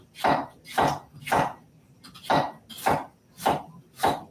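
Chef's knife slicing kohlrabi thin on a wooden cutting board, each cut ending in a sharp knock of the blade on the wood. There are eight cuts at about two a second, with one short pause near the middle.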